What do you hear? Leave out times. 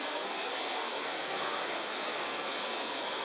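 Steady rushing of whitewater rapids on a brown, high-running river.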